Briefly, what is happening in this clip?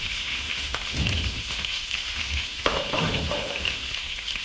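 Mantis shrimp and fish pieces sizzling in hot oil in a frying pan, with a steady hiss. Metal tongs click and scrape against the pan as the pieces are turned.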